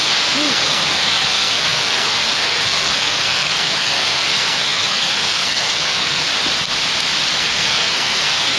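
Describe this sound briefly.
Steady rush of a waterfall and creek running high after days of heavy rain.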